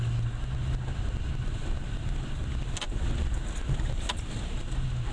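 Land Rover engine running steadily as it drives slowly over a rough, muddy forest track, heard from inside the cabin as a continuous low drone. Two sharp knocks come from the body about halfway through.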